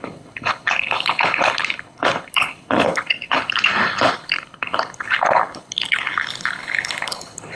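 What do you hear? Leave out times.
Close-miked chewing of tahu gimbal, Semarang fried tofu with shrimp fritters and cabbage in peanut sauce, giving many short, crisp crunches.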